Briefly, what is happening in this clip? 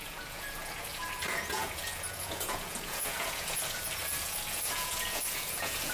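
A wooden spatula stirs ground ivy-gourd (dondakaya) chutney into a hot tempering of oil, mustard seeds and curry leaves in a nonstick pan.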